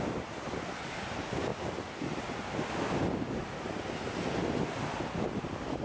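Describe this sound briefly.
Wind buffeting the microphone in uneven gusts over the steady hiss of heavy rain, with car tyres swishing through standing water on the road.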